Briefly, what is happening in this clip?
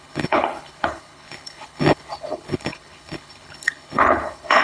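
Steel spoon knocking and scraping against a plastic bowl while gram flour is stirred into a thick batter with a little water.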